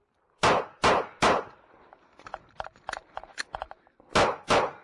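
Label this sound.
gunshot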